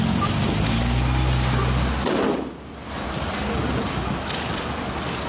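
Vehicle engine running steadily, then a single loud bang a little over two seconds in. After it the engine sound drops away, leaving quieter road noise.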